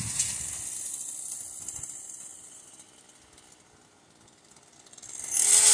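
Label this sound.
chainsaw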